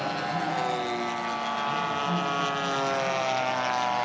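Propeller engines of two radio-controlled WWII scale model warplanes droning as they fly past low. Their pitch slowly falls through the pass.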